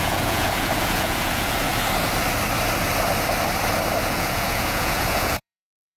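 International 4900 water truck's engine running steadily while water gushes from the rear spray heads onto gravel, a steady rushing splash over the engine hum. The sound cuts off abruptly about five seconds in.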